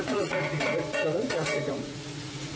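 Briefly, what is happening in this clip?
Sliced bell peppers tipped from a metal bowl into a steel pot of onions and capsicum sautéing in oil: frying sizzle with repeated clatter and squeaky scraping of metal on metal, over a steady low hum.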